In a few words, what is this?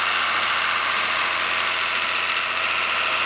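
tractor engine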